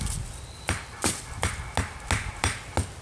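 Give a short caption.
The back of a hatchet hammering a carved wooden stake into the ground.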